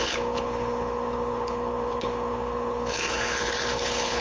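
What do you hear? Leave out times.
Stihl 2-in-1 Easy File rasping across chainsaw chain cutters, filing each tooth and its depth gauge together.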